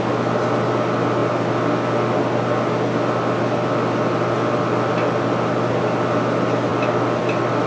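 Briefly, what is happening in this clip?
Steady mechanical hum, like a small fan or motor running in a small room, with a few faint clicks of hand tools working on a chainsaw body.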